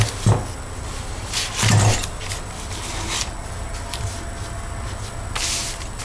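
A metal camping stove handled and set down on a newspaper-covered wooden table. There are two light knocks, then one loud thump about one and a half seconds in, and near the end a short swish of a hand brushing across newspaper.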